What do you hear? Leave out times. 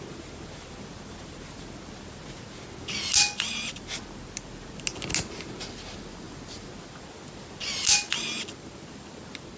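Fingerprint padlock's small internal motor giving three short whirrs, each starting with a click, as the lock reads a thumb and releases its shackle.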